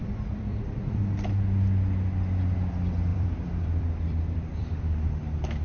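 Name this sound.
traffic, footsteps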